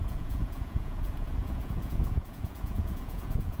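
A steady low rumble of background noise with no speech over it.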